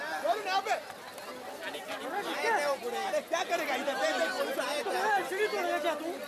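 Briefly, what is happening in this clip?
Crowd chatter: many voices of a packed crowd talking at once, overlapping with no pause.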